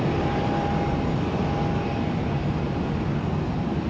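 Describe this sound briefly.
Airplane jet engines running steadily, with a faint high whine that comes and goes.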